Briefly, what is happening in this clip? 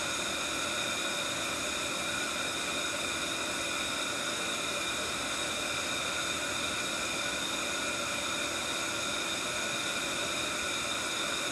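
Steady whir and hiss of lab machinery running, with several constant tones over an even noise and no change throughout.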